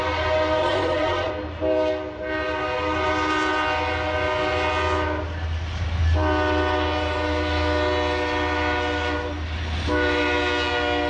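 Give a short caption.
Freight train locomotive's air horn sounding a chord of several notes in a series of long blasts with short breaks between them, over a steady low rumble, heard from inside a car.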